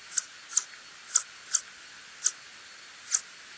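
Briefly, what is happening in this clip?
Ussurian tube-nosed bat calls.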